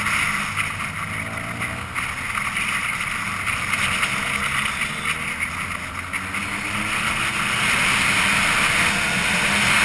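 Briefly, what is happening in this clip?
Wind rushing over the microphone of a camera on a moving motorcycle, with the engine running underneath.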